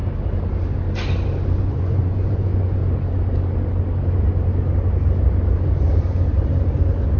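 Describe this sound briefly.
Steady low rumble of outdoor background noise at a construction site.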